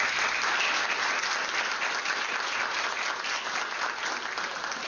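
Audience applauding: dense clapping from many hands that starts at once and slowly eases off toward the end.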